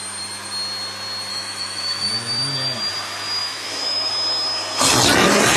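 Canister vacuum cleaner running with a steady high motor whine that creeps slightly upward in pitch. About five seconds in the sound turns much louder and rougher, with the nozzle held against cloth.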